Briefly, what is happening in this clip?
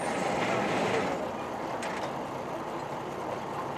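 Engine of a truck-mounted borewell pipe-pulling rig running steadily while it lifts the riser pipe.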